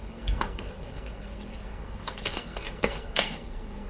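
Tarot cards being handled and laid down on a spread: a few faint slides and taps of card against card, the clearest about three and a half seconds in.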